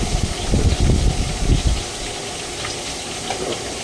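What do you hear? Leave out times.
Chicken wings deep-frying in a wok of hot oil: a steady, even sizzle.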